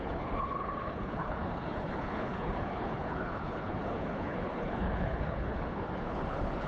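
Indoor water park din: a steady rush of water down the slides and echoing hall noise, with a few faint distant voices.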